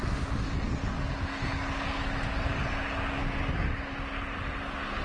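Traffic on a snow-covered interstate with wind on the microphone: a steady low rumble, with a faint steady hum through most of it.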